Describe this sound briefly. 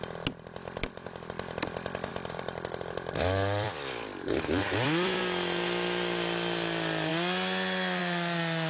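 Echo Timberwolf 59cc two-stroke chainsaw bucking a felled pine log. It idles with a ticking.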